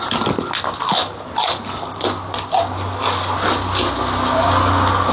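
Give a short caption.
A person chewing and crunching spicy chicken and fried noodles, with several sharp crackles.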